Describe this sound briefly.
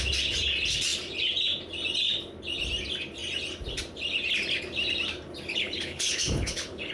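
Several budgerigars chattering, a dense, steady run of quick high chirps and warbles with only brief pauses.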